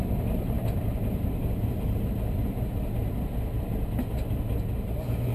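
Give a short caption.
Class 14 diesel-hydraulic locomotive's Paxman Ventura V6 diesel engine running, heard from inside the cab as the locomotive moves along.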